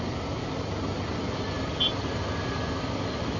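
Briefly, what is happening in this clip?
Heavy diesel machinery running steadily: a Caterpillar 336 excavator and dump trucks at work.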